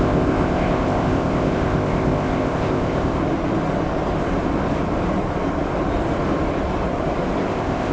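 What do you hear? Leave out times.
Inside a Soviet-type 81-717.5/714.5 metro car running at speed through a tunnel: a loud, steady noise of the train's wheels and running gear on the rails.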